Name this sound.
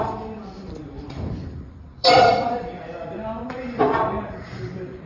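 children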